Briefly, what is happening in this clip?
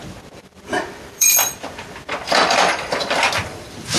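Workshop handling noises: a few separate knocks and clatters.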